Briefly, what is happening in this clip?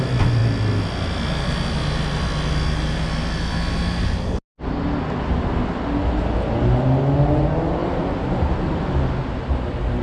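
Road traffic: motor vehicle engines rising in pitch as they accelerate past, several times, over a steady low rumble.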